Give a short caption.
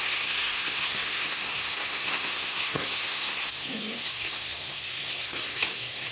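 Whole tilapia frying in hot oil in a kadai.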